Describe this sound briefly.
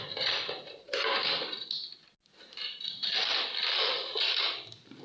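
String being pulled tight and knotted around bamboo slats, with the slats rattling and scraping under the hands. The noise comes in several irregular bursts.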